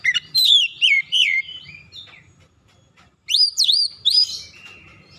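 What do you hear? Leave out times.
Oriental magpie-robin singing in full voice.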